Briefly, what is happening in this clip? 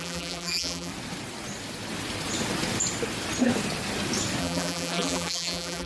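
Steady rain falling, an even hiss, with scattered short clicks and knocks.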